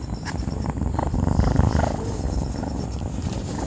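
A kitten purring close by, faint and low, louder for a moment in the middle.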